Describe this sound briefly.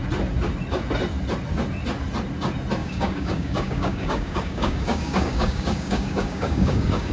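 Railway carriage riding along the track, heard on board.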